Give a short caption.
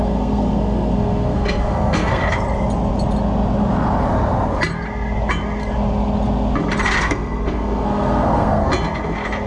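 Flatbed tow truck's engine running steadily at idle.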